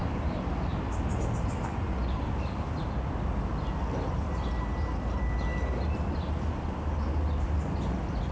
Rijeka, Croatia, Natural History Museum - Natural History Museum 01
Primorsko-Goranska županija, Hrvatska, 1 April, ~17:00